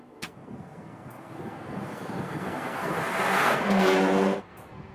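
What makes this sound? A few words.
car engine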